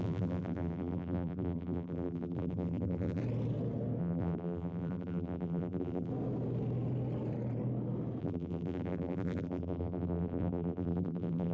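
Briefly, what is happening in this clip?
NASCAR truck-series race trucks' V8 engines running loud and steady as the trucks roll slowly past on pit road.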